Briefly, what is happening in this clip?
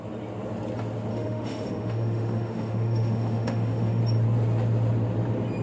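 Electric dry iron pushed back and forth over a shirt laid on a bed, the soleplate rubbing on the cloth, with a few small clicks.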